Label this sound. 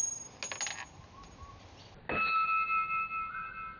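metal clink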